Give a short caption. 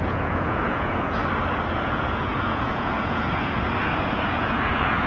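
Boeing 787 Dreamliner's twin jet engines on landing approach.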